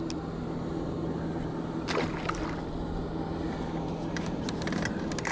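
Water sloshing around a fishing boat's hull under a steady low hum. A few short, sharp handling sounds come about two seconds in and again near the end.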